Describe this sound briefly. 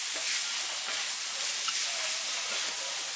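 Cubed beef sizzling on a hot flat-top griddle, with two metal spatulas scraping and clicking against the steel plate as the meat is tossed. A steady hiss runs throughout, broken by scattered sharp clicks from the spatulas.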